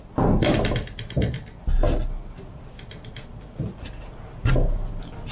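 Spinning rod and reel handled on a table while braided line is pulled off the spool: a sharp click and a quick run of ticks about half a second in, then a dull knock and scattered taps and clicks.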